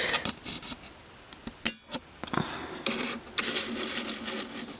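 Handling noise: one sharp click about two seconds in, then a stretch of rustling and light scraping with a few smaller clicks.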